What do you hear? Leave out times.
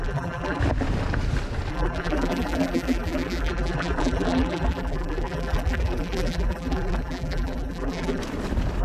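Mountain bike riding downhill on a dirt trail: tyres rolling over dirt and leaves, with wind buffeting the microphone as a heavy rumble.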